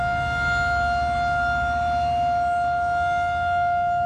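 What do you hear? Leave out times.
Federal Signal 2001-SRN rotating electromechanical tornado siren sounding a steady full alert tone at constant pitch. The tone swells and eases gently as the horn rotates.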